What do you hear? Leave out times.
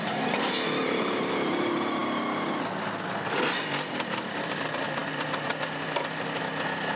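Kawasaki 750 H2 motorcycles' two-stroke triple engines running at idle.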